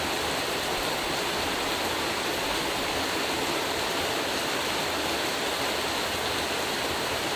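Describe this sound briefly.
Steady rushing hiss of water outdoors, even and unbroken.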